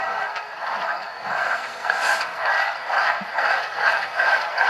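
Diesel start-up and running sound from the Tsunami sound decoder in an HO scale Intermountain ES44DC, played through the model's small speaker: a rhythmic mechanical clatter at about three beats a second, tinny with no deep tones.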